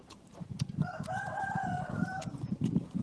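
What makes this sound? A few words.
rooster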